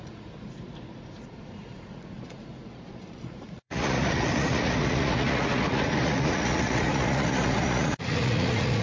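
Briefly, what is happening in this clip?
Engine and road noise inside a moving car's cabin: a steady drone with a low hum.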